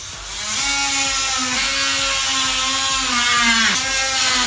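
Oscillating multi-tool undercutting a wooden door casing and jamb, with its blade laid flat on a vinyl plank. It runs up to a steady high buzz in the first second, and its pitch sags briefly about four seconds in as the blade bites, then comes back up.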